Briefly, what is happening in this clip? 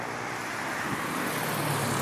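Light single-engine propeller plane flying low overhead.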